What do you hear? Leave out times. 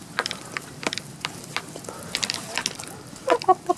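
Hens pecking fast at a plate of warm grits: their beaks land on the plate in quick, irregular sharp taps.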